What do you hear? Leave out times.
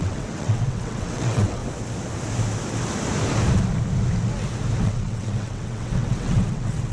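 Whitewater rapid rushing and splashing around an inflatable raft, with wind buffeting the camera microphone in a low, gusting rumble.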